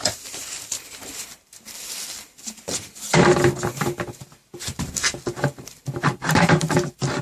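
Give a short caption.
Hollow plastic traffic cones being handled and pulled apart from a stack: repeated knocks and thunks of plastic on plastic, with rubbing and scraping in between.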